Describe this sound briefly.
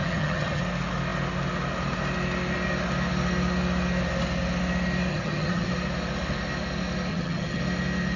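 Walker zero-turn mower's engine running at a steady speed as the mower is driven on a test run, its hydrostatic drives freshly refilled with oil.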